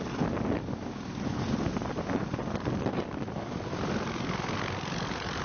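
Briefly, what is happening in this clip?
Sikorsky CH-53E Super Stallion heavy-lift helicopter hovering low overhead, a steady, loud din of rotor and engines. Its rotor downwash batters the microphone with heavy wind noise.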